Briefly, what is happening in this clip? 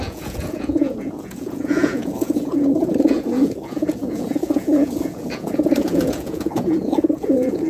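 A flock of homing pigeons cooing, many low coos overlapping without a break.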